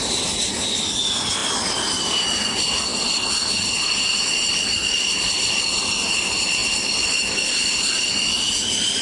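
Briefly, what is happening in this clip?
Northrop Grumman X-47B's turbofan engine running at idle: a steady high-pitched turbine whine over a rushing noise.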